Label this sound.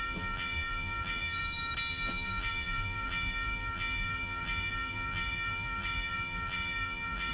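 crossing bell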